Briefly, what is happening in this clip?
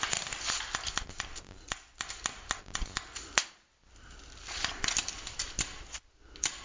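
Paintball markers firing in rapid strings of sharp pops, nearly continuous with a few short breaks.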